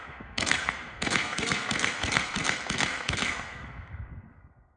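.22 Long Rifle rifle firing a shot, then a fast string of about a dozen shots a few per second, each crack trailing an echo that fades out after the last one.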